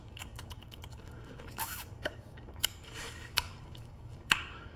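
Close-miked handling noise from paper drink cups being picked up and moved: scattered sharp clicks and taps with two short rustles, over a steady low hum.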